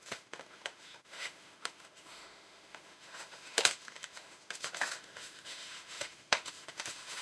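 Clear plastic shrink-wrap being crinkled and pulled off a boxed eyeshadow palette: scattered crackles and rustles, thickest near the end.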